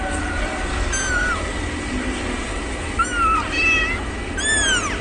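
White Persian kittens mewing: about four short, high-pitched mews, each rising and then falling in pitch.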